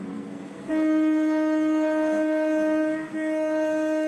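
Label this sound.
train horn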